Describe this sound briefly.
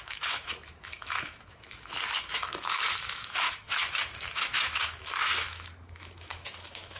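A candy packet's wrapper crinkling as it is handled and opened, in four spells of dense crackling with short pauses between.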